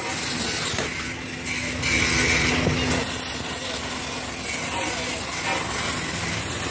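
Gas welding torch hissing steadily as its flame and filler rod weld a cylinder head. The hiss drops away briefly about a second in and again near three seconds.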